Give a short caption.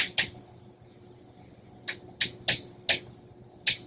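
Chalk writing on a blackboard: a run of sharp, irregular taps as the strokes land, about nine in all.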